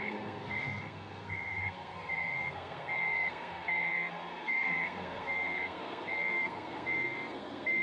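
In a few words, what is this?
reversing beeper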